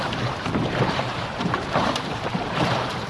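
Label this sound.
paddle strokes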